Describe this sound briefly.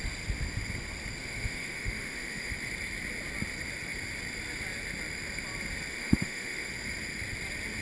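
Steady rush of a swollen, muddy stream pouring through and past a concrete culvert. Wind buffets the microphone in low thumps, and there is one sharp knock late on.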